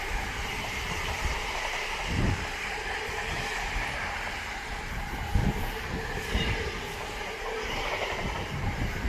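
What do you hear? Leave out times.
Class 66 diesel locomotive passing at speed with a container freight train.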